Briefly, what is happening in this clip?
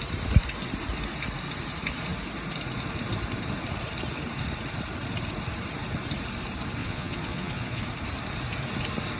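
Water pouring over a gas grill and running off it in many streams, splattering and dripping onto the ground: a steady, even hiss like rain, with a faint knock now and then.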